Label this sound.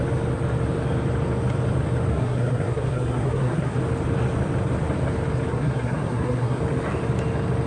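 machinery hum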